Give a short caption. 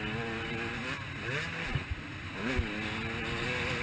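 KTM 200 XC-W two-stroke dirt bike engine revving up and down again and again under riding.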